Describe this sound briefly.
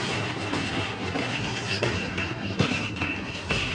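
A JR 205 series electric commuter train approaches and runs past slowly as it pulls into the station.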